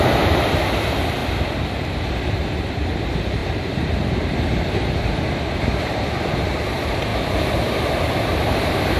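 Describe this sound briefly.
Pacific surf breaking on a sandy beach.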